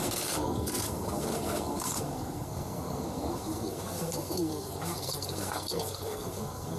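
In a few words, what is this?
kingfisher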